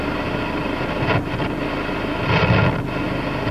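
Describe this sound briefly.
Cars and a van driving past on a country road, heard from inside a parked car. Each one comes through as a brief swell over a steady background hum.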